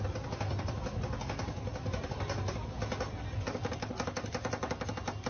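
Two metal spatulas chopping and scraping chocolate ice cream on a steel cold plate: quick metallic taps and scrapes, coming thicker and faster in the second half. A steady low hum runs underneath.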